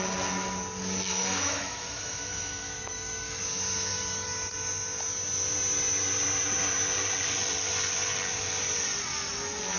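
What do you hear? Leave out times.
Blade 500 electric RC helicopter flying aerobatics overhead: a steady high motor and rotor whine.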